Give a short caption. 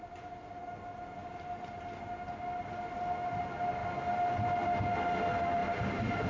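Renfe Class 730 Alvia train, two units coupled, pulling into a station.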